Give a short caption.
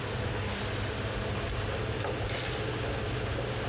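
Udon boiling in a large pot of water at a rolling boil, stirred with a long wooden stick, over a steady low drone of the kitchen.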